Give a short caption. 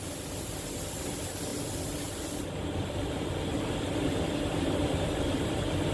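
Iwata compressed-air spray gun hissing as it sprays the car, in long passes broken by short pauses.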